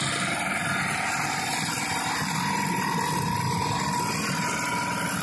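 Small engine running steadily at a constant speed, the pump engine working at the pond during the catfish harvest.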